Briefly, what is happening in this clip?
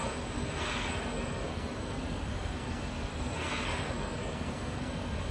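Steady factory machinery noise: a low hum under an even hiss with a thin high whine, and three brief hissing swells.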